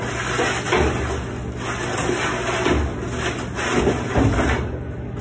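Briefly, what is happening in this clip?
Metal sheet pans scraping and knocking on the wire racks of a commercial convection oven as they are turned and slid back in.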